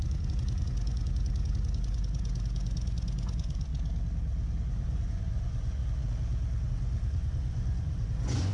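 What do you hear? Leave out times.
Motorcycle engine running steadily through newly fitted Drag Specialties 4-inch black slip-on mufflers, a deep exhaust note that is not a whole lot louder than stock.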